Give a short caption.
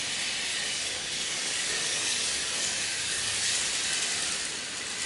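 N gauge model of a Hankyu 2300 series train running along the track into the station.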